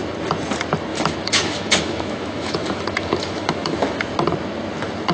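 Irregular light clicks and taps of small metal parts and tools being handled on a workbench.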